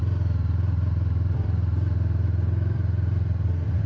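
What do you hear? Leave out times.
Honda CB500X's parallel-twin engine running steadily as the motorcycle rides along a gravel road, heard from the rider's position.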